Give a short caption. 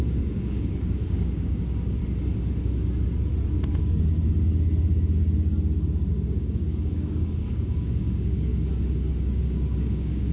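Steady low rumble of an idling engine.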